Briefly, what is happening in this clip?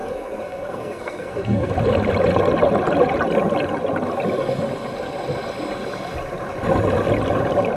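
Scuba regulator exhaust bubbles heard underwater.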